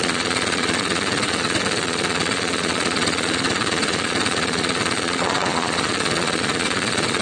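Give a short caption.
A tractor's engine idling steadily with a rough, even knock.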